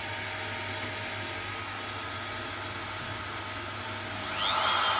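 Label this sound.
vacuum motor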